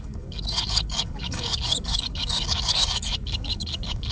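Swallow nestlings chirping in their nest: a rapid string of short, high-pitched calls, densest in the middle, over a low steady rumble.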